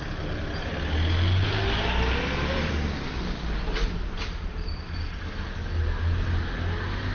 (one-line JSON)
{"title": "Zhuzhong Rd., Zhudong Township - In the corner", "date": "2017-01-17 10:11:00", "description": "In the corner of the road, In front of the convenience store, Traffic sound", "latitude": "24.78", "longitude": "121.03", "altitude": "78", "timezone": "GMT+1"}